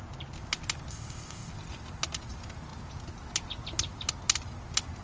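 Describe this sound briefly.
A small woven basket and dry plant fibre handled by hand.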